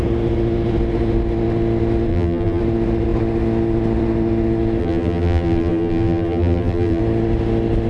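Sport motorcycle engine running at a steady cruising speed, heard from a camera mounted on the bike; the engine note holds one constant pitch under steady throttle.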